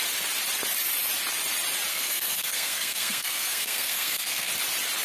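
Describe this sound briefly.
Steady rain falling, with scattered single drops ticking sharply close by.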